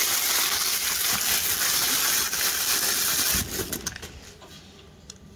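Plastic bubble wrap crinkling and rustling as it is pulled off a small part, with dense crackling for about four seconds that then fades to faint handling.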